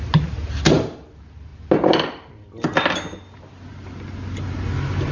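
Three sharp metal-on-metal clinks with a brief ring, about a second apart, the first the loudest: a steel punch and small cast-iron and steel parts of an antique Pickering steam-engine governor being handled and set down on a wooden bench during its disassembly.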